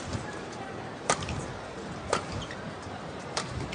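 Badminton rackets striking a shuttlecock in a rally: four sharp hits about a second apart, over a low steady hall background.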